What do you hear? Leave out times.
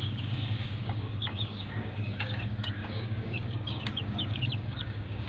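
Young chicks peeping continuously, many short high chirps overlapping, over a steady low hum. A few sharp clicks stand out.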